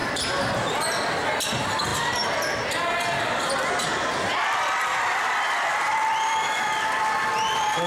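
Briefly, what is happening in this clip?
Live high school basketball in a gym: the ball dribbling on the hardwood court, sneakers squeaking, and players and spectators shouting and chattering, all echoing in the large hall.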